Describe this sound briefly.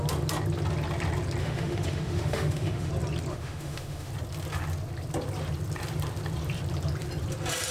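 Kitchen work sounds: water running or being poured.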